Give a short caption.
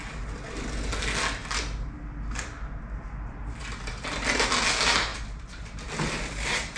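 Painter's tape being peeled off the freshly painted wall along the ceiling line and trim: a crackling, tearing sound that comes in several longer pulls.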